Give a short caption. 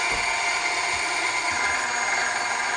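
KitchenAid stand mixer's motor running steadily, driving its pasta sheet roller attachment as a sheet of ravioli dough is fed through.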